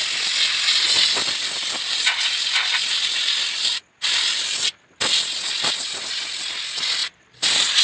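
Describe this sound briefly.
Compressed-air spray gun hissing as it sprays wood polish, in spells broken by several brief stops.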